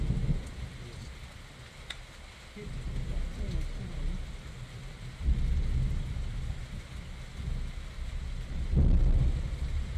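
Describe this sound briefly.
Thunder rumbling in several rolls over steady rain.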